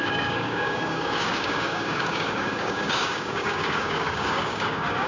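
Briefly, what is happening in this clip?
A railway depot transfer table (traverser) running as it carries a railcar sideways: a steady electric whine with a few short clunks, over crowd chatter.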